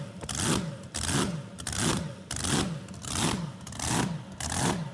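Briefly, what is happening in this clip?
Supercharged V8 of a blown flat-bottom drag boat idling with a rhythmic blower surge.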